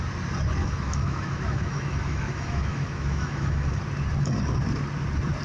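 Engine and road noise heard from inside a moving vehicle: a steady low hum.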